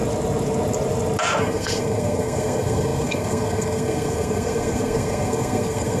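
Chicken afritada simmering in tomato sauce in a frying pan as freshly added bell pepper strips are stirred in with a spatula, with a steady low sizzle. One sharp knock about a second in, and a couple of faint ticks after.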